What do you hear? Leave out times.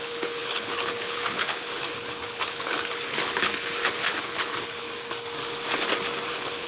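Bissell upright vacuum cleaner running with a steady motor whine, its brushroll sucking up confetti, paper bits and clumps of hair from carpet. Frequent crackling and ticking as the debris is pulled in.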